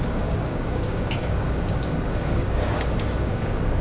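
A few faint, irregularly spaced clicks at a computer, over a steady low background hum.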